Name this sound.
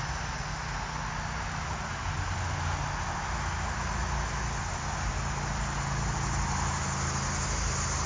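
insects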